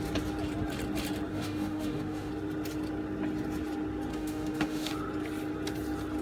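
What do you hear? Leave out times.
Juki industrial sewing machine running with a steady hum, with scattered light clicks.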